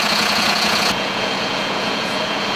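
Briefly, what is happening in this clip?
Heavy engine idling steadily.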